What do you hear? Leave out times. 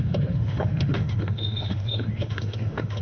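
Close-up chewing of crunchy baked clay and slate pencil pieces.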